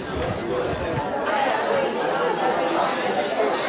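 Many students talking at once in small-group discussions: a steady hubbub of overlapping voices filling a lecture hall.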